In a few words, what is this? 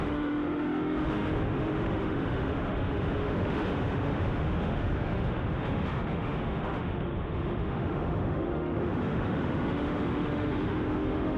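wind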